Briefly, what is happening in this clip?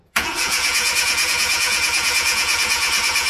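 Zastava 1100p's four-cylinder engine being cranked by its starter motor, hot-wired at the ignition connector after a long standstill. Two short bursts of the starter come first.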